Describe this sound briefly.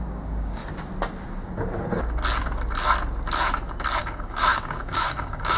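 A socket ratchet wrench clicking as it turns a bolt into a tapped hole in a cast bearing cap. After a quiet start.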